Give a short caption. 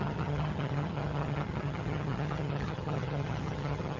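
Antique farm tractor engines running steadily as the tractors drive past one after another, among them a John Deere 70's two-cylinder engine.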